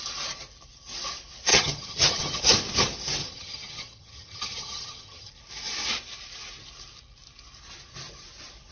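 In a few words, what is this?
plastic bag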